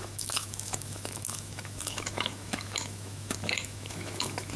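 Close-miked bite into a pastry tartlet topped with cream and fruit, followed by chewing with scattered short mouth clicks.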